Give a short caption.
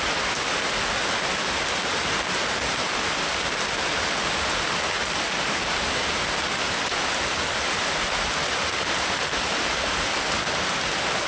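Medium tropical rain falling steadily on a thatched roof of dried leaves, a constant even hiss with many small drop taps scattered through it.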